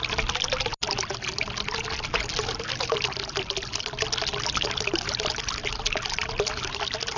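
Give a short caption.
Water trickling steadily.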